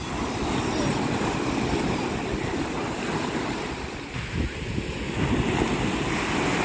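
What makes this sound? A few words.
ocean waves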